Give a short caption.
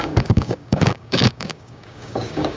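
Irregular knocks, clicks and rustling of someone moving about in a truck cab and handling metal parts on the cab floor.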